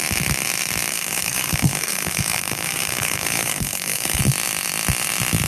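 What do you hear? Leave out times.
Miller MIG welder running an argon–CO2 gas-shielded arc, turned up high: a steady crackling and sputtering hiss with irregular pops as the bead is laid.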